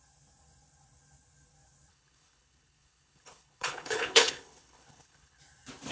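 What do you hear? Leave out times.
Short knocks and clatters of kitchen handling.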